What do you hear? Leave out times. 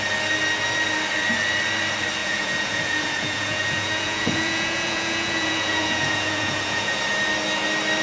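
Electric glass polisher running steadily, a high motor whine whose pitch wavers slightly as it works the glass.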